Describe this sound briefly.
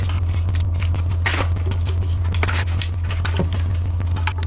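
Irregular light metallic clicks and scrapes of hand work on the Webasto diesel heater's parts as it is taken apart, over a steady low hum.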